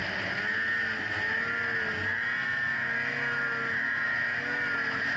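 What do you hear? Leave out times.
Snowmobile engine running under load while riding through deep powder, its pitch rising and falling over and over, over a steady rushing noise.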